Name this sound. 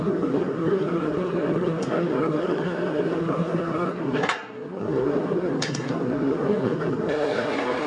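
hydraulic press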